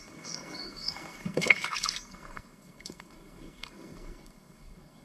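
Small birds chirping in short rising notes, then about a second and a half in a brief splash of water lasting under a second, followed by a few faint ticks.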